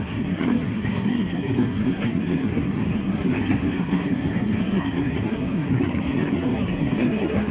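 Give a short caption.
Passenger train rolling out along the rails, with a steady low rumble and scattered wheel clicks that grow louder as it gathers speed.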